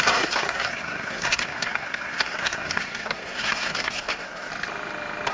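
Shovels scraping and clanking as aircraft wreckage is dug out of wet mud and handled, loudest about half a second in and again around three and a half seconds in, over a steady whine from an excavator running.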